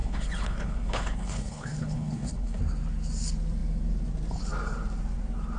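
Mercedes-Benz R129 500SL's V8 engine idling steadily, heard from inside the cabin, with a few faint clicks.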